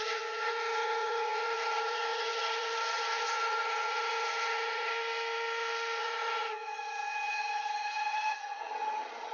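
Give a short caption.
Steam locomotive whistle blown in one long continuous blast.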